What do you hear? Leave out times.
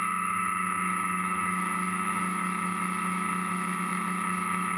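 Tricopter's electric motors and propellers whining steadily, heard from the onboard camera.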